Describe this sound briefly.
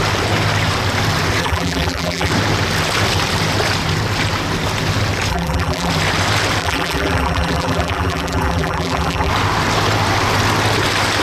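Waves washing and wind on the microphone, over the low steady hum of a ship's engines.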